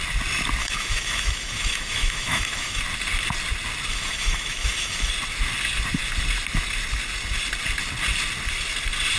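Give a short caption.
Dog sled runners hissing steadily over packed snow, with scattered sharp clicks and knocks from the sled frame.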